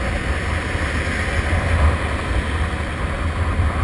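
Shallow sea surf washing and fizzing around the camera, a steady hiss with wind rumbling on the microphone.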